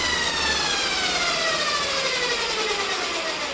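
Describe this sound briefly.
A 1/5-scale electric RC car's motor and drivetrain whining as its wheels spin freely on stands under 8S power.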